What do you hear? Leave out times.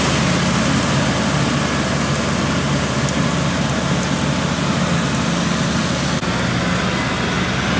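Kubota farm tractor's diesel engine running steadily under load as it drives a rotary tiller through flooded paddy mud.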